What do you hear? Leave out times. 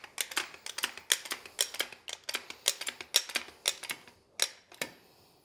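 A tubing cutter working around copper pipe.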